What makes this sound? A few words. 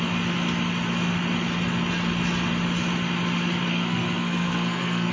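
machine hum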